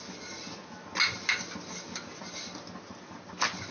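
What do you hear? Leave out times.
Wooden rolling pin working thick roti dough on a round rolling board: a low rubbing with about five sharp knocks and clacks as the pin and board shift.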